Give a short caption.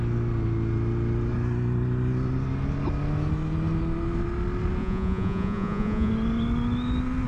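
BMW S1000RR's inline-four engine under way, its pitch rising under acceleration.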